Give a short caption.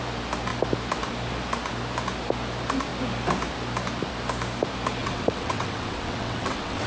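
Laptop keys pressed and clicked at an irregular pace, a handful of sharper clicks standing out among lighter taps, over a low steady hum.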